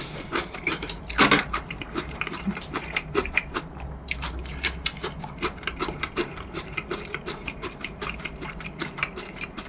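A person chewing food close to the microphone: a steady run of small wet clicks and crunches, several a second, with a louder one about one and a half seconds in.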